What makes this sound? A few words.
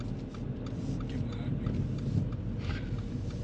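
car interior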